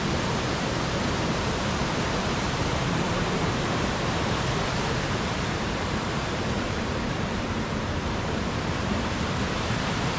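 Mountain stream rushing down a small waterfall in a limestone gorge: a loud, steady, even wash of water noise.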